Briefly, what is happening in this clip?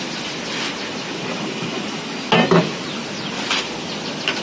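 A few sharp metallic clinks and knocks from a metal kettle being handled on a gas stove.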